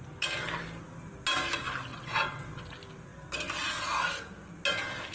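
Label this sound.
cooking pan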